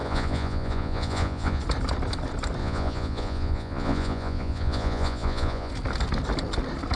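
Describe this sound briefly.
Canyon Spectral full-suspension mountain bike riding down a dirt trail: tyres rolling and crunching over the dirt with a constant dense rattle of chain and frame over a low rumble.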